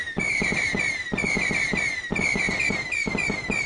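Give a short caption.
Fireworks going off in a dense, near-continuous run of bangs and crackling pops, mixed with many short falling whistles.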